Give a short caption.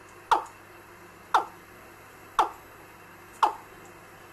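Recorded fowl-type bird-lure call played through a bird-trapping amplifier and loudspeaker.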